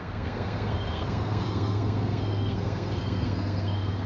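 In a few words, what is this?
reversing alarm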